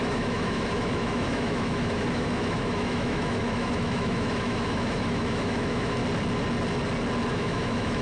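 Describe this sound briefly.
Engine of a rail fire-patrol vehicle running steadily as it travels along the track: a constant loud drone with a steady whine over rushing noise.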